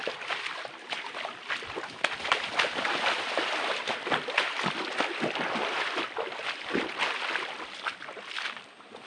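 Shallow creek water sloshing and splashing around someone wading through it, with irregular splashes and knocks. It gets quieter near the end.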